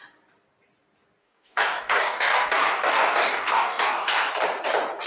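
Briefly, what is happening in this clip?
A small group of people clapping by hand.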